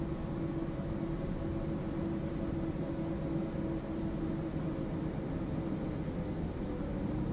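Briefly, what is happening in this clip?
MAN Lion's City Ü (A20) bus heard from inside the cabin at the rear while under way: engine and drive noise, with the engine's pitch shifting up and down.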